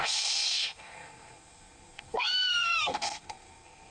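A short breathy whoosh at the start, then a cat meowing once about two and a half seconds in: one high call that rises, holds and drops away, under a second long.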